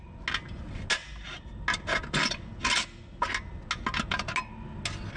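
A string of irregular sharp metallic clinks from the reverse clutch pack and its snap ring as they are worked into place by hand inside a Ford E4OD automatic transmission case, the snap ring locking the pack.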